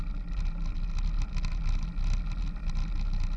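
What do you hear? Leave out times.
Loud, steady rumble of wind and road vibration on a bicycle-mounted action camera while riding, with no clear separate events.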